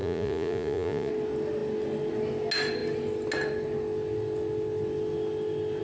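Two clinks about three-quarters of a second apart, the first the louder, as something hard knocks against a ceramic dish and rings briefly, over a steady low hum.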